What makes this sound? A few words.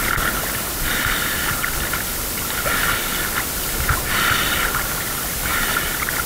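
water lapping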